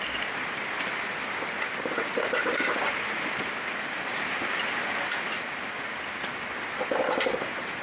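Steady workshop hiss with many sharp metallic clicks and two louder clatters of metal parts, a little over one and a half seconds in and again about six and a half seconds in, as pistons and connecting rods are pulled from a classic Mini engine block.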